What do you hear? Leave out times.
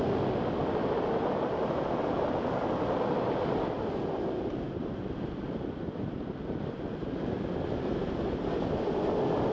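Wind rushing over an action camera's microphone on a tandem paraglider in flight, loud and steady.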